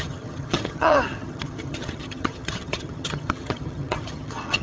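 Tennis serve struck with a sharp racket pop about a second in, followed at once by a short vocal grunt falling in pitch, the loudest sound. Then a rally of sharp racket hits and ball bounces on the hard court, several pops a second apart.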